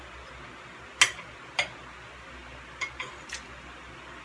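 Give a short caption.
Metal forks clinking against dishes while noodles are picked up and eaten: about eight sharp, irregular clinks.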